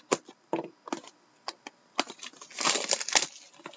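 A small blade slitting the plastic wrap of a sealed trading-card box gives a series of short sharp clicks and scrapes. About two seconds in comes a longer burst of crinkling and tearing as the cellophane and cardboard are pulled open.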